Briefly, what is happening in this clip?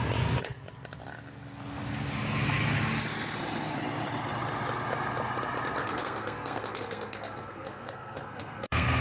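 Cars driving along a road, engines and tyre noise, broken by abrupt edits.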